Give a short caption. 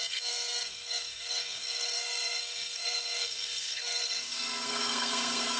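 Wood lathe running with a steady hum while a turning chisel cuts a spinning walnut blank, giving irregular scraping strokes as the cut comes and goes.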